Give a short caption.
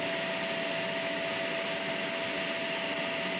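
Electric pump motor of a hydrostatic cylinder-test rig running steadily: a loud, even whir with one constant whine over it.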